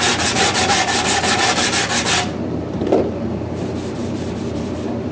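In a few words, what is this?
sanding block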